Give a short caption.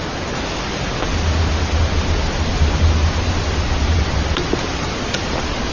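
Recording made with a microphone down a borehole about 25 m underground.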